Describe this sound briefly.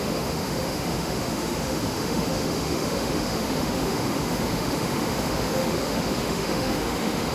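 Dong Hang multi-unit flexographic printing press running at speed: a steady, even machine drone of rollers and drives, with a faint thin whine over it.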